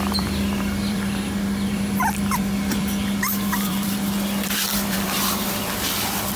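Bangkaew puppy giving a few short, high whimpering squeaks, about two and a half and three and a half seconds in, with brief rustles in the grass, the loudest about four and a half seconds in. A steady low hum runs underneath.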